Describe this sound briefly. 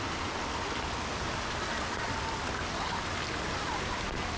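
Steady rush of a waterfall and its stream, with a few light knocks.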